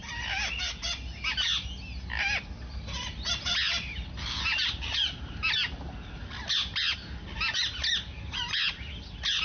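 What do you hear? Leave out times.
Ring-necked parakeets calling in rapid runs of high-pitched notes, with several calls overlapping and short pauses between runs.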